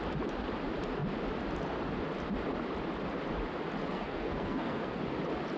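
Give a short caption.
Shallow river flowing fast over a riffle: a steady rushing of running water.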